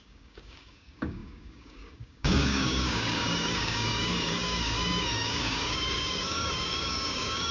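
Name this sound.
power tool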